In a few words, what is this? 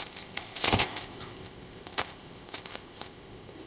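plastic wrapper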